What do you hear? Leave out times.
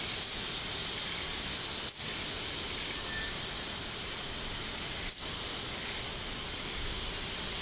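Forest ambience: a steady high insect drone.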